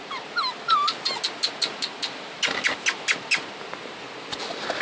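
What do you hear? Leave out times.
Chocolate dachshund puppies whimpering.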